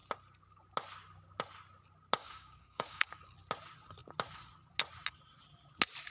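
Hammer striking stone: a dozen or so sharp knocks at an uneven pace of roughly one or two a second.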